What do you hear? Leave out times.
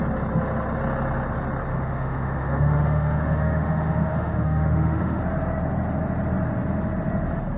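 John Deere utility tractor's diesel engine running as it works clay-and-rock fill with its front loader bucket, with a steady high whine over the engine.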